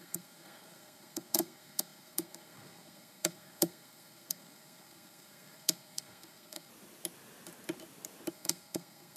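Lock pick and tension wrench working the pins of a pin-tumbler lock cylinder: about twenty light, irregular clicks as the pick lifts pins and they set or drop. The core sits in a slight false set and keeps giving counter-rotation, which the picker puts down to a spool pin.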